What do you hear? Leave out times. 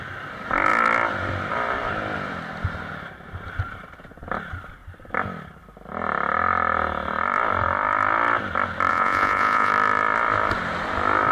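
Motocross bike engine heard from a camera on the bike, revving in repeated bursts as the throttle opens and closes, its pitch rising and falling.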